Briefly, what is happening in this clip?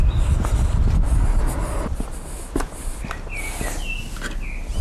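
Footsteps on cobblestones and light knocks from an aluminium extension ladder being carried.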